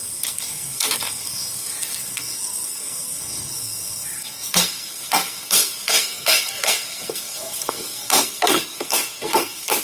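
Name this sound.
wood striking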